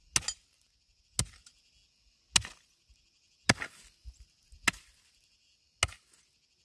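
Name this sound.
chopping tool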